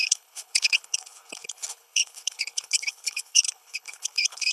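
Hair being handled and parted into sections by hand: a quick, irregular run of short, dry, scratchy rustles close to the microphone.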